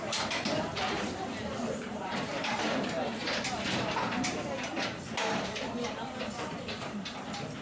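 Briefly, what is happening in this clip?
Voices of a group talking, with scattered sharp knocks and clicks such as footsteps on wooden boards.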